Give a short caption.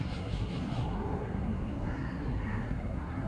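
Birds calling.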